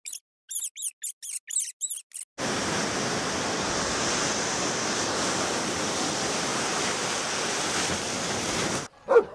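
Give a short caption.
A run of separate animal clips: rapid high chirping.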